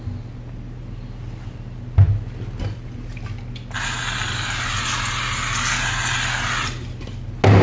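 Aerosol spray can hissing steadily for about three seconds as it sprays onto a cracked iPad screen. A soft knock comes before the spray, and a loud thump follows it near the end.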